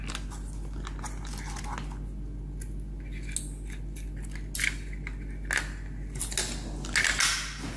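Small plastic clicks and rattles as an AA battery is fitted into the slim Logitech MK470 wireless mouse and its magnetic battery cover is put back. The sharpest, loudest clicks come in a quick cluster about seven seconds in.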